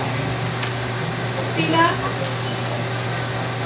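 Steady low machine hum over a constant background hiss, with a brief faint voice about halfway through.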